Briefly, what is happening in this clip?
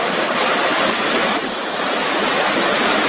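Steady rushing water of a waterfall cascading down rock tiers.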